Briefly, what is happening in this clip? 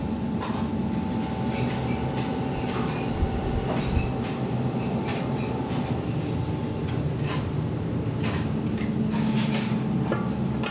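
Metal roasting hooks and skewers clinking and clanking against a stainless-steel bowl and a drum roasting oven as roast char siu pork is unhooked, in short irregular knocks over a steady background hum.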